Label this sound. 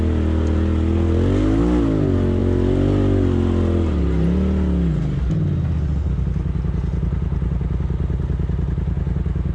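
UTV engine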